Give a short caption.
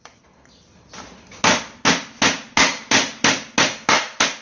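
Meat cleaver chopping through duck legs on a thick round wooden chopping block.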